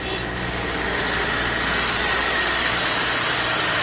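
Diesel engine of an Eicher light goods truck running as it passes close by, a steady low hum, with road noise that grows louder from about one and a half seconds in as it draws near.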